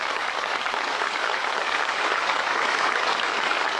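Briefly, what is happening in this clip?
Large audience applauding steadily at the close of a speech.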